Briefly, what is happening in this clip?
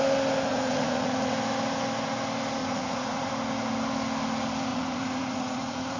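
John Deere C670i HillMaster combine harvester running while harvesting wheat: a steady engine and machinery drone.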